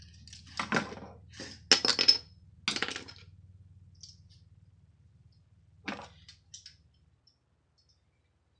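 Plastic Lego pieces clicking and clattering as they are handled: a string of short, sharp clicks and rattles, loudest about one and a half seconds in, then a couple of lighter clicks before it goes quiet.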